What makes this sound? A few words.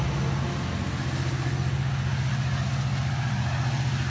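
train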